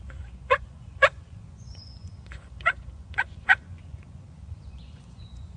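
Turkey call worked by the hunter: five loud, short, sharp hen-turkey notes, two and then three, meant to make a tom shock-gobble.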